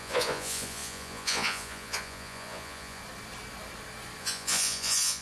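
Kitchen clatter: a handful of short clinks and knocks of dishes and pots, one about half a second in, two more around one and a half to two seconds, and a cluster near the end, over a steady low hum.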